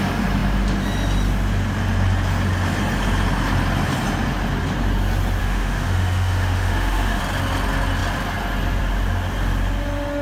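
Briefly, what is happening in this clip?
Hull Trains passenger train pulling out and passing close by: a loud, steady low drone with a rushing rumble from the moving train.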